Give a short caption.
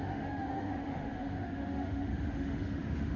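A Bombardier Innovia ART 200 light-metro train running, heard inside the passenger car: a steady rumble with a held hum underneath.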